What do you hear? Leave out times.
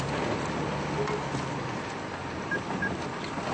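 Open game-drive vehicle driving along a dirt track: the engine and rolling noise of the vehicle under a steady rush of wind on the microphone.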